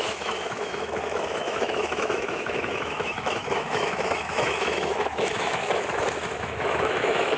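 Battery-powered RC car running fast over loose dirt and gravel: a steady, rough rushing noise of tyres churning the ground, flecked with small clicks of stones.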